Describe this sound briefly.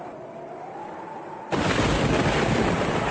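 Storm-force wind rushing and buffeting the microphone in heavy gusts, with a faint wavering whistle underneath.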